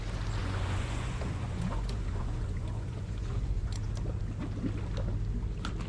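Boat engine idling with a steady low hum, under wind on the microphone and water washing against the hull.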